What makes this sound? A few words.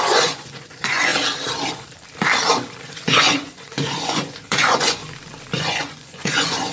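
stirring spatula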